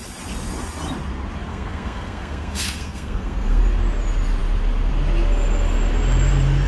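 Daewoo NEW BS090 city bus with its Doosan GL08P natural-gas engine: a short hiss of compressed air just before two and a half seconds in. Then the engine's low rumble gets much louder about three and a half seconds in and stays loud as the engine revs up.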